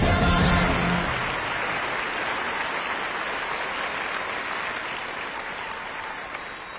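A stage-show tune ends on a held final chord about a second in, followed by audience applause that fades steadily away.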